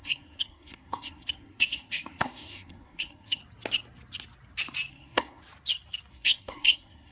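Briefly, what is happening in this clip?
Tennis rally on a hard court.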